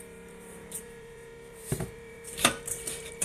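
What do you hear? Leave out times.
Squid rings being tossed and mixed by hand with salt in a stainless steel colander.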